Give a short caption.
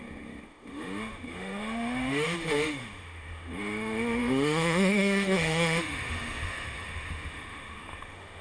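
KTM 125 EXC two-stroke enduro bike being ridden, its engine revving up and dropping back in four throttle surges as it climbs through the revs and falls off between them.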